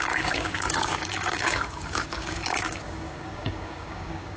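Warm water being poured into a bowl of small tapioca pearls, a light trickling splash that stops about three seconds in. A single faint click follows.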